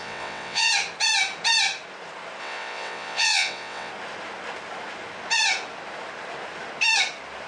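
Betet parakeet giving six harsh, screechy squawks: three in quick succession about half a second in, then single squawks a second or two apart. A steady hiss runs underneath.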